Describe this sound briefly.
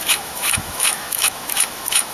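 Allen key turning out the bolt of a motorcycle bar-end weight: a quick, irregular run of small metal clicks and scrapes as the screw is backed out.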